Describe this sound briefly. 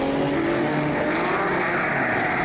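Historic racing cars' engines at full throttle passing one after another, their pitch rising and falling with revs and gear changes.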